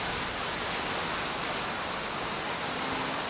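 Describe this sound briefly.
Heavy rain pouring down in a strong wind, a steady, dense hiss.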